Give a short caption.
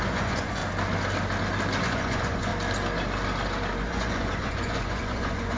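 Diesel engine of heavy earthmoving machinery running steadily at an even pitch.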